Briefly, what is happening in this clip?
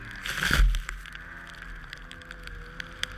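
Snowmobile engine running under load through deep powder, its pitch rising and falling with the throttle.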